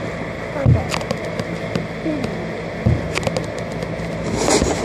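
Water sloshing with small splashes around a person wading, with scattered clicks and knocks of handling noise from a phone in a waterproof case. There is a low thump about a second in and a short splashy rush near the end.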